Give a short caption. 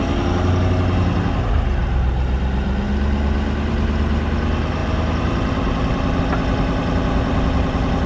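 Plow truck's engine running under load.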